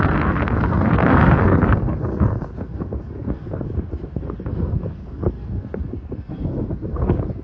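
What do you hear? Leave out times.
Heavy wind buffeting the microphone, with the electric motors and propellers of a radio-controlled model plane buzzing overhead.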